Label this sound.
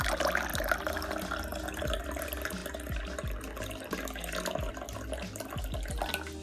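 water pouring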